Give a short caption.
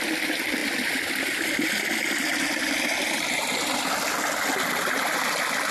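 Small waterfall of water spilling from stone culvert pipes over rocks into a shallow pool: a steady trickling and splashing.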